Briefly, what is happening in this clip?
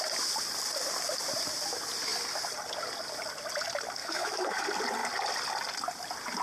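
Kayak being paddled up a small creek: paddle strokes splashing and water trickling and lapping around the hull, with small splashes throughout.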